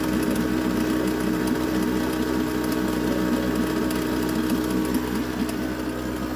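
YADAO 3.5 hp water-cooled two-stroke outboard motor running steadily at a slightly raised, locked throttle, its propeller turning in a trash can full of water. The brand-new engine is being broken in.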